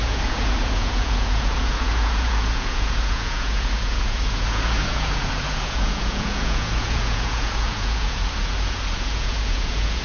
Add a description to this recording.
winds through poplar tree, cars and motorbikes traffic, no stopping, no brakes, no driving off, just abandoned houses with already visible decay ... everything seemingly fluid nowadays